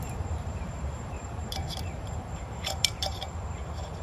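Small metal bush pot and its wire bottle hanger clinking lightly as they are handled: a few scattered metallic clicks, the sharpest about three seconds in, over a steady low rumble.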